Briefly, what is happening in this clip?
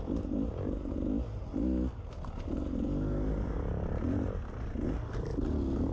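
Beta enduro motorcycle's engine being ridden off-road, the throttle opened and closed again and again so the revs keep rising and falling, with a few short knocks along the way.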